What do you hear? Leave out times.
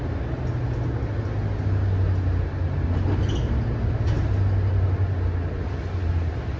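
Cabin sound of a Mercedes-Benz O530 Citaro single-deck city bus on the move.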